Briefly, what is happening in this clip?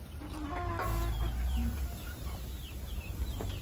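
Chickens clucking.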